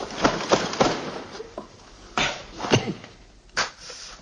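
A man's short, strained grunts and gasps mixed with sharp slap-like knocks, about six irregular bursts in a few seconds.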